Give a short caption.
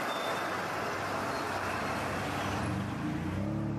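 Road traffic: the steady hum and rush of motor vehicles passing on a street.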